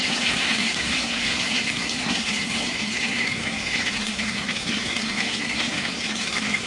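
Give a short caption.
Flour-coated chicken pieces (karaage) frying in shallow oil in a frying pan.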